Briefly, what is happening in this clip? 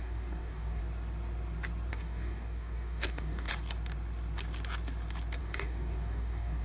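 Plastic catnip pouch being handled, giving scattered short crinkles and clicks over a steady low hum.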